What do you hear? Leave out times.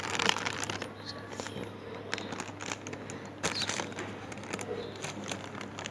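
Clear plastic bag crinkling and rustling while hands work a tub of flour, salt and water slime.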